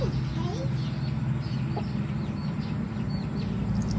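Chickens clucking, with a run of short, high, falling peeps, over a steady low engine hum.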